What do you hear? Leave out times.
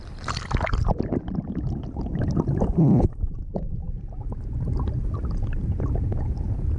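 Creek water gurgling and sloshing around a camera held under and at the water's surface: a dense, muffled churning full of small clicks and crackles.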